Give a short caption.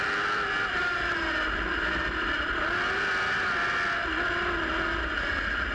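Compact speedcar's engine heard onboard, running hard around a dirt oval, its pitch rising and dipping as the throttle comes off and back on through the turns.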